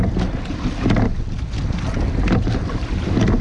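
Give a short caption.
Rowing shell under way: wind buffeting the boat-mounted microphone with a steady low rumble, water rushing along the hull, and short knocks from the oars and rigging repeating with the rowing stroke.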